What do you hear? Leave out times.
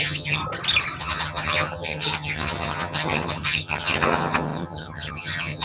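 Many cage birds chirping in short, overlapping calls, a steady busy chatter with no one call standing out.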